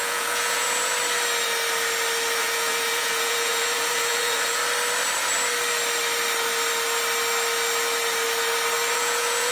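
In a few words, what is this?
electric drill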